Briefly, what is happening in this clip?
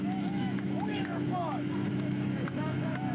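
Steady low hum from the band's amplifiers between songs, with scattered voices and short shouts from the crowd over it.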